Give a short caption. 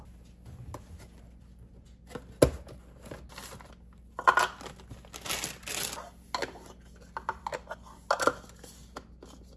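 Irregular handling noises on a kitchen counter: packaging being torn and crinkled, mixed with sharp knocks of items set down on a wooden cutting board.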